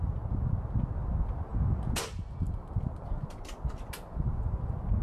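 A Retay hammer-spring PCP air rifle, fitted with a converted fuel-filter silencer, fires once about two seconds in: a single sharp crack with a brief tail, peaking around 86 dBA on the meter. A low rumble of wind on the microphone runs underneath.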